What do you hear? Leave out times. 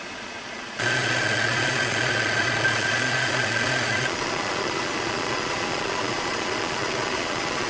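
Metal lathe running with a steady motor hum and hiss while a spinning steel part is worked by hand with abrasive and a shop towel.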